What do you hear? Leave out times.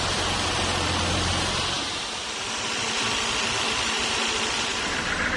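Band sawmill running, its blade cutting lengthwise through a large log.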